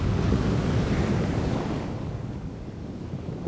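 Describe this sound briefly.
Small waves breaking and washing up a beach.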